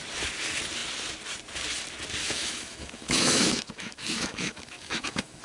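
Paper napkin rustling and crinkling in hands close to the microphone, with a much louder rustle lasting about half a second a little past halfway, then scattered light taps and ticks.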